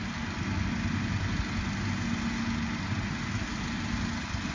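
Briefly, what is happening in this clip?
A John Deere tractor pulling a red mower and a red ride-on mower running steadily as they cut the grass, their engine hum slowly fading as they move away.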